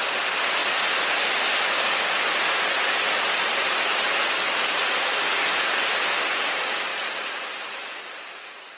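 Heavy downpour, water pouring off the edge of a roof onto the ground in a steady loud rush. It fades away over the last three seconds.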